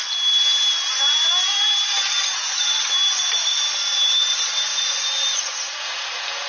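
Handheld corded power tool cutting plywood: a steady high motor whine for about six seconds, then the pitch drops as the tool is switched off and winds down.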